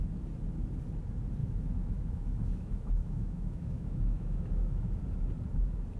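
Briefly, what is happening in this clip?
Inside the cabin of a BMW X5 xDrive40i on the move.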